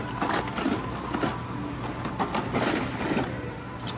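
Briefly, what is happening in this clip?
Packaged die-cast toy cars being handled: irregular crinkles and clicks of plastic blister packs and card backs.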